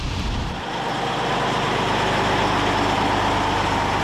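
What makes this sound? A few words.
truck engine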